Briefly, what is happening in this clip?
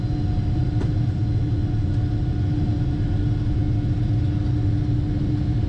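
Cabin noise of a Boeing 777-300 jet airliner rolling on the ground: a steady deep rumble with a steady engine hum over it.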